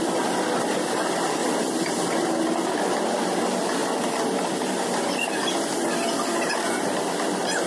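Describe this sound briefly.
A wash mitt scrubbed over a soapy car body, with scattered squeaks and clicks over a steady hiss.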